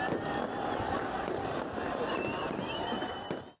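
Fireworks going off: a string of sharp bangs about every half second over the steady noise of a large outdoor crowd, with a few whistles gliding through. It cuts off suddenly just before the end.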